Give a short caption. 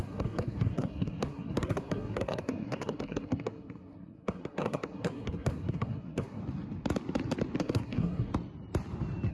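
Fireworks display: rapid volleys of aerial shell bursts with crackling, separated by short lulls, with repeated high whistles that fall in pitch.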